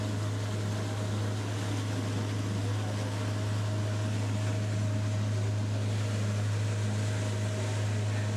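Boat's outboard motor running steadily at speed, a constant low hum over the rush of water from its wake.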